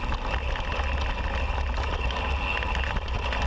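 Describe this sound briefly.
Mountain bike riding fast down a rocky dirt trail, heard close up from the bike or rider: a heavy wind rumble on the microphone, with tyres crunching and the bike rattling over stones.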